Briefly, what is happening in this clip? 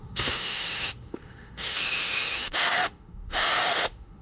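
A can of CRC Brakleen brake cleaner sprayed through its straw into an open trolling-motor housing in four short hissing bursts, flushing out the grime.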